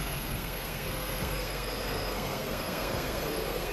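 Single-engine propeller plane running close by on the airstrip: a loud, steady rush of engine and propeller noise with a thin, high, steady whine over it.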